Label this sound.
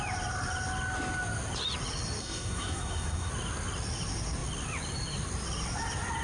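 hornbill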